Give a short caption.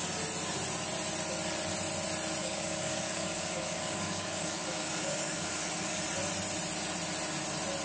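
Gravity-feed paint spray gun hissing as it sprays paint onto car bodywork: two short bursts.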